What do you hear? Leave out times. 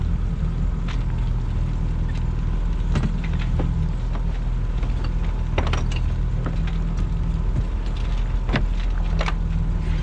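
Sailboat's engine running steadily, with scattered clicks and rattles from the rigging and sail hardware as the jib is hoisted.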